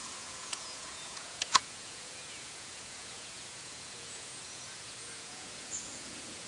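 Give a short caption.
Wild turkey gobblers calling.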